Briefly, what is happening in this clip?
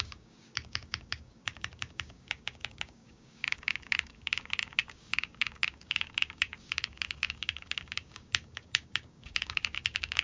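Typing on a Mykeyclub Jris80, an 80% aluminium gasket-mount custom keyboard built with full foam and a foam reinforcement plate, picked up by a dynamic mic. Quick strings of keystrokes with a few short pauses in the first part.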